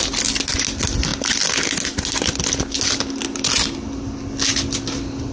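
Foil trading-card pack wrapper crinkling as it is pulled open and the cards are slid out, dense crackling for about four seconds. It then turns quieter, with a few soft clicks of the cards being handled.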